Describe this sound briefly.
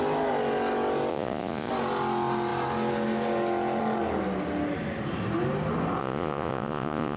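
Several race-car engines running at once, their tones rising and falling as they rev.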